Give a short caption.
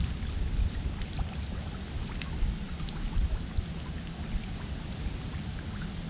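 Water trickling and dripping in flooded timber, with scattered small drips and splashes.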